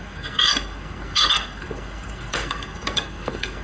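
Fork and spoon on ceramic plates: two louder short scrapes about half a second in, then a run of light clinks and taps of metal cutlery against a plate.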